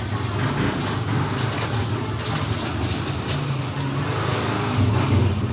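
A motor vehicle engine running at a steady idle, with a few faint snips of scissors cutting plastic.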